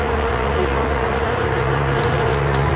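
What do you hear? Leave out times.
Honeybees buzzing as they fly around a sap flow on tree bark: a faint, steady drone of wingbeats that wavers a little as bees come and go.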